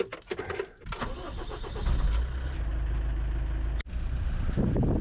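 Motorhome engine starting and then running with a loud, steady low rumble. A few clicks and knocks come first, and the rumble builds about a second in.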